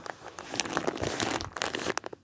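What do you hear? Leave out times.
Crinkling, clicking handling noise close to the microphone, as of plastic (a disc case or its wrapping) being handled.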